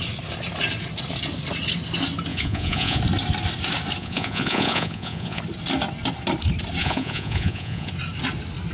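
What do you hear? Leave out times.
Close handling noise of a plastic basin and a plastic crate with a cloth sack: irregular scraping, knocking, clicking and rustling as crabs are tipped and sorted.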